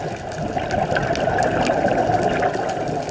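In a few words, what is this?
scuba bubbles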